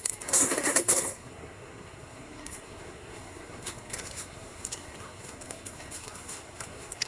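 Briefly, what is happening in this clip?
Close-miked eating sounds: scattered sharp wet mouth clicks, bites and chewing crunches at uneven intervals over a steady low hum.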